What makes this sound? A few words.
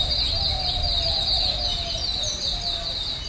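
wildlife chirping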